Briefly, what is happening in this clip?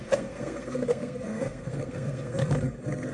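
Wind and rushing water around a sailboat under sail, with irregular knocks and rattles of deck gear as the crew handle it.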